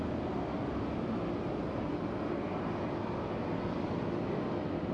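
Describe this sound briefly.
Jet airliner engines running at a taxiing aircraft: a steady rumble and hiss with a faint steady hum in it.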